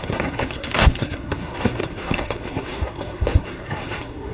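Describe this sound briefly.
Cardboard shipping box being opened and unpacked: flaps and packaging rustling and scraping, with scattered knocks as a boxed battery is handled.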